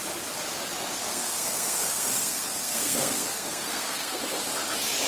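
Pressure washer jet spraying water onto a car's wheel and into its wheel arch, a steady hiss of water.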